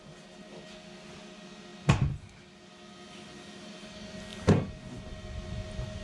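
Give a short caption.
Heavy engine-room door being opened and passed through.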